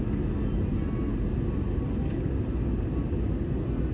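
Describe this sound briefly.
Steady low roar of airliner cabin noise, engines and rushing air heard from inside the passenger cabin, as the plane descends on approach to land.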